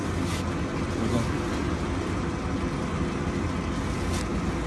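Steady low hum of running factory machinery, with a few short clicks of metal parts being handled.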